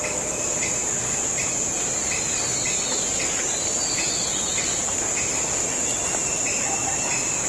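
Insect chorus outdoors among trees: a quiet, steady high-pitched buzz, with softer short chirps repeating about twice a second.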